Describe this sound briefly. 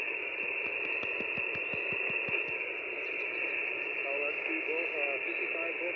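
An HF ham radio transceiver's speaker giving out single-sideband reception: a steady, thin hiss of static, with a weak station's voice faintly heard under it.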